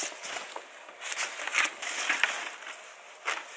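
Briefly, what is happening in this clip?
Nylon backpacks and stuff sacks rustling as they are handled, with footsteps crunching in snow, in irregular bursts.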